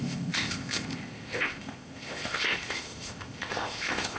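Pages of a picture book being turned by hand: several soft paper flicks and rustles, the loudest about two and a half seconds in.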